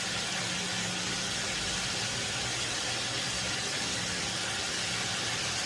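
Beef pieces frying in ghee, a steady even sizzle with a faint low hum underneath.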